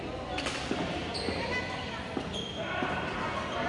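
Badminton rackets hitting a shuttlecock, a sharp hit every second or so, echoing in a large hall, with people talking in the background.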